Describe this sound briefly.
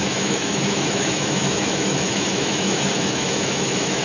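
Artichokes and ham sizzling steadily in a frying pan, with a wooden spatula stirring and now and then knocking against the pan.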